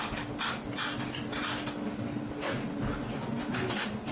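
Metal utensils clinking and scraping against dishes on a Korean barbecue table: about six short, sharp clinks spaced irregularly, over a faint steady hum.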